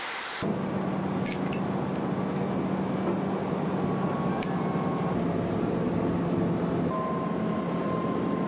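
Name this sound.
cutting torch, excavator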